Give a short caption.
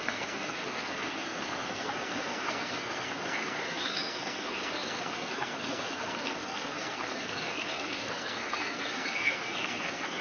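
Steady rushing noise like a running stream, even and unbroken, with faint short high-pitched chirps scattered through it.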